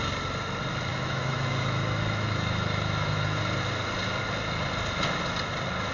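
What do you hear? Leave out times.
Tractor engine running steadily under load, driving a rear-mounted forestry mulcher that is grinding through brush and soil.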